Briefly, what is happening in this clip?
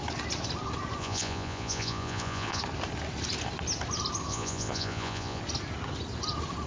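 Small birds chirping over and over in short, high calls, with a few sharp clicks here and there, over a steady low background noise.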